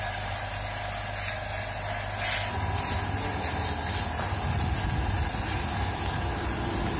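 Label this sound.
spray gun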